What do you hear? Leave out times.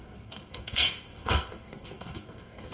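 Plastic retaining clips of an Asus PG27UQ monitor's back shell snapping loose as the cover is pried open with a guitar pick.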